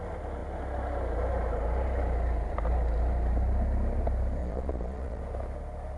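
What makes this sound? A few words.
SUV engine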